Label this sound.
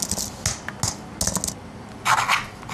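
keyboard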